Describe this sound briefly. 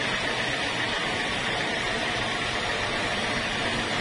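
Sawmill band saw running with a steady whir.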